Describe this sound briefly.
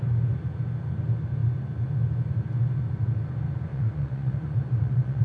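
Steady low rumble that does not change, with a faint steady high tone over it.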